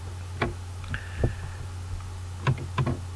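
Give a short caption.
Scattered sharp computer-mouse clicks and scroll-wheel ticks.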